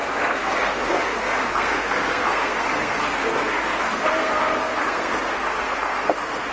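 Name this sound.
audience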